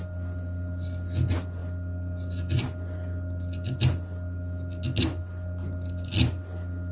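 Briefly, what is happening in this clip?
Wood lathe running with a steady electric hum, as a hand works over the turning wooden vessel.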